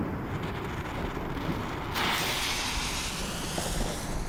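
A firework cake's fuse catching and burning with a loud hiss that starts suddenly about two seconds in, over a steady low rumble.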